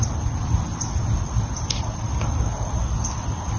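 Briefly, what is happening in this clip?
A steady, high-pitched chorus of insects, with a low rumble on the microphone and scattered faint clicks.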